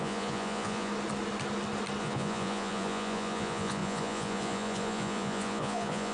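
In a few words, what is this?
slime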